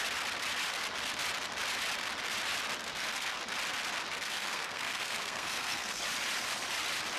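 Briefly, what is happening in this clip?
Steady rushing wind noise on a bike-mounted camera microphone while riding at speed on a highway, mixed with road and traffic noise.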